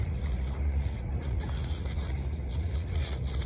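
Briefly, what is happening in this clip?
Wind buffeting the microphone as a steady low rumble, with faint scattered rustles and scrapes.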